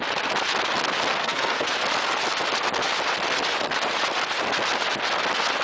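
Running noise of a moving railway carriage heard from an open window, with wind rushing over the microphone. The noise is a steady, loud hiss with no clear beat.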